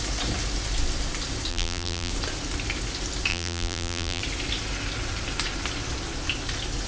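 Cha-om (acacia shoots) and beaten egg frying in hot oil in a pan, a steady sizzle with scattered small pops and crackles.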